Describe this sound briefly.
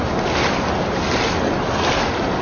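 Steady rush of river rapids, with wind rumbling on the microphone.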